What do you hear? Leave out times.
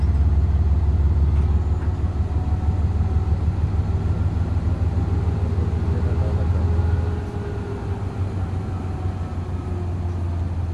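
Pakistan Railways diesel-electric locomotive idling while standing still.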